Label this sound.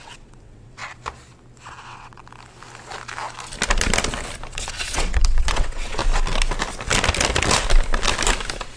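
food wrapper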